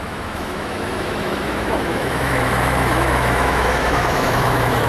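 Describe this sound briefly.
Road traffic: articulated city buses and cars driving past with engines running.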